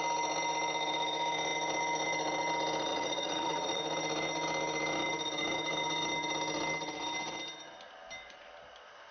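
Milling machine with a gear cutter taking the first, partial-depth cut of a tooth in a metal gear ring, a steady metallic ringing with many tones. It stops about seven and a half seconds in, leaving a few light clicks.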